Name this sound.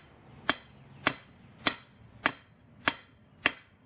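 hammer on anvil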